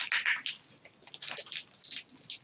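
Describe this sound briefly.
A candle's wrapping being crinkled and pulled at by hand, trying to get it off: a run of short, irregular crackles.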